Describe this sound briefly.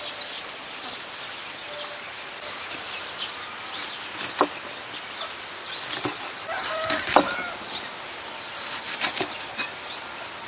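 Food-preparation sounds: a metal spoon clinking and scraping in a glass bowl as a sauce is stirred, and a knife cutting limes on a board, heard as scattered sharp clinks and taps.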